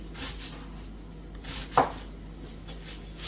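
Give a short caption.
Kitchen knife knocking on a wooden cutting board as an onion is chopped in scattered strokes.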